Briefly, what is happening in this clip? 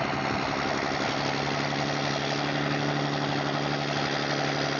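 A John Deere 8100 tractor's six-cylinder diesel engine runs steadily while the tractor pushes grass silage with a front silage fork.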